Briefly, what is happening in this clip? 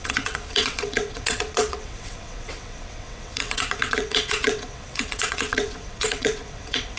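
Typing on a compact mechanical keyboard.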